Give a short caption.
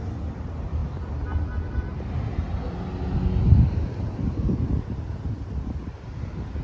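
Outdoor street noise.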